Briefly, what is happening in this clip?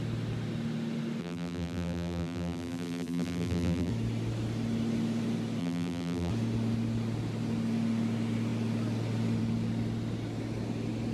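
Small propeller plane's engine droning steadily in flight, heard from inside the cabin, a steady low hum.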